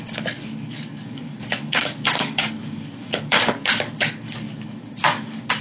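A tarot deck being overhand-shuffled between the hands, the cards clicking and slapping together in four short flurries.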